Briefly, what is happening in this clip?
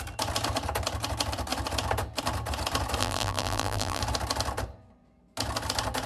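Fast typing on a 1975 Royal Custom III manual typewriter: a continuous rapid clatter of keys and typebars striking, broken by a few short pauses.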